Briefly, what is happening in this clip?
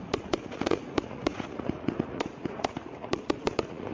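Super Strobe firework rocket's burst of strobe stars.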